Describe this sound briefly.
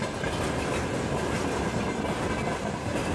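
Freight train's wagons rolling past at speed: continuous loud wheel-on-rail noise with a clickety-clack rhythm and a faint steady whine above it.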